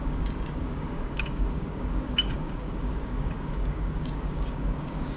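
Light metallic clinks of small steel hardware being handled: 9/16 bolts and lock washers being picked up, greased and set down. A handful of scattered clinks, the sharpest near the end.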